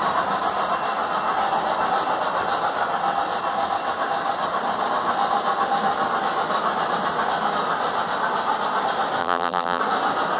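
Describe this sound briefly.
MTH Premier Pennsylvania G5s O-gauge model steam locomotive running with its hopper train: a steady rolling noise of wheels on the three-rail track mixed with the locomotive's Proto-Sound 3.0 steam sounds.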